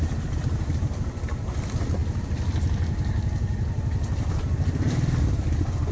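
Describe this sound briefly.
ATV engine running as the quad is driven along a muddy, rutted trail, its note rising and falling with the throttle.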